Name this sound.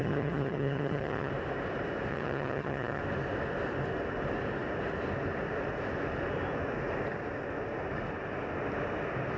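subway train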